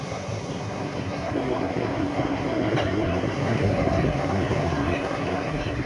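Storm surf: rough waves breaking and washing up the beach at high tide, a steady rushing that swells about a second in.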